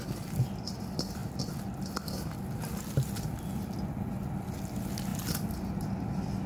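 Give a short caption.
Hands kneading and squeezing sticky foam-bead slime in a metal bowl: continuous wet squishing with many small crackles and pops, over a steady low hum.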